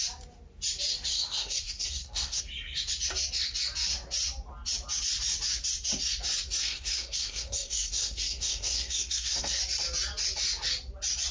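Rapid high-pitched chirping: a steady train of about seven chirps a second with a few short breaks, over a low steady hum.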